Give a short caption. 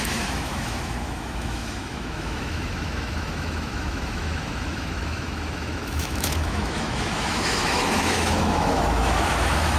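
Road traffic passing in slow swells.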